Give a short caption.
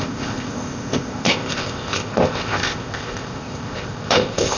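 Softballs popping into leather fielding gloves as throws are caught.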